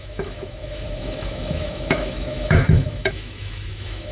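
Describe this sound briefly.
Chicken pieces and chilli spice paste sizzling in a non-stick pan while being stirred with a spatula.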